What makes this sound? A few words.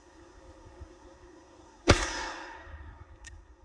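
gunshot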